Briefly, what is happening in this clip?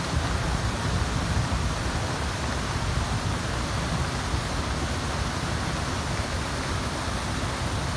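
Waterfall pouring over a rock ledge into a gorge: a steady, even rush of falling water.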